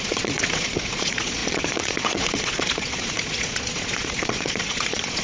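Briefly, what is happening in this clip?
Steady rain: an even hiss with many distinct drops striking a surface in quick, irregular taps.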